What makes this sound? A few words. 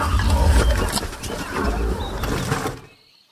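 rhinoceros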